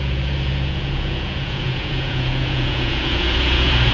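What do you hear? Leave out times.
A steady low hum with a hiss, slowly getting louder.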